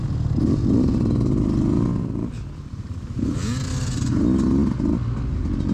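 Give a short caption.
Enduro dirt bike engine running at low revs.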